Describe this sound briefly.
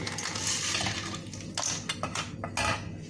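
Soft, soaked tamarind being squeezed and mashed by a gloved hand in a stainless-steel mesh strainer to free the seeds.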